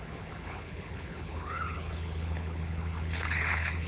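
Splash-pad water spray over a steady low hum, ending in a short, dense burst of splashing as a person steps into the jet of water near the end.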